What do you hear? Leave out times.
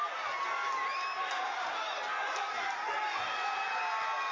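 Boxing crowd cheering and shouting, many voices overlapping, with high-pitched shouts standing out.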